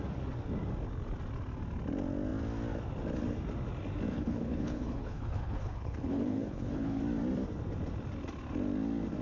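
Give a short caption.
The KTM 300 XC-W TPI's fuel-injected two-stroke single-cylinder engine revving up and down over and over as the dirt bike is ridden along a trail.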